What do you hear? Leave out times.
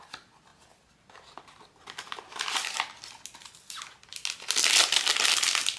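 Blind box packaging wrapper crinkling and crumpling as it is opened by hand.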